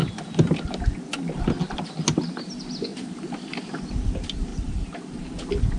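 Water lapping against the boat's hull: irregular small clicks and slaps, with a low rumble that grows stronger from about four seconds in.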